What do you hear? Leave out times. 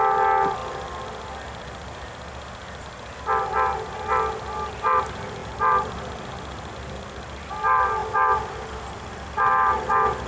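Amtrak Coast Starlight's lead diesel locomotive sounding its multi-chime air horn as it approaches, over a low steady rumble.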